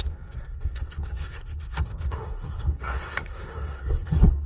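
Large rubber wet-exhaust hose being forced onto a bronze exhaust elbow, rubber rubbing and squeaking on the metal amid a string of clicks and knocks from handling.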